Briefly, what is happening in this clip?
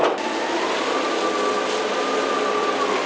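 Steady machinery noise from a crane hoisting a sling-load of frozen tuna.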